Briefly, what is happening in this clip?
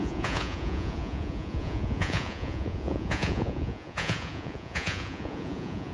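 Freight train of autorack cars passing through a grade crossing: a loud, steady rumble of wheels on rail, mixed with wind on the microphone.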